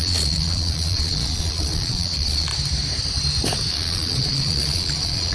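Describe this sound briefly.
Steady high-pitched chorus of insects.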